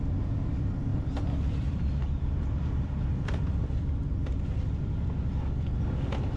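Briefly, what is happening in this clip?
Shrimp trawler's diesel engine running with a steady low drone. Scattered clicks and scrapes come from a plastic shovel pushing shells and bycatch across the deck.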